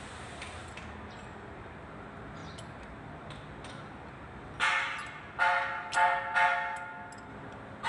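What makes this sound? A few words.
metal tapping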